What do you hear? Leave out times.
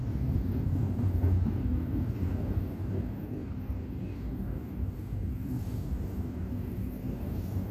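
BNSF double-stack intermodal freight train rolling past close by.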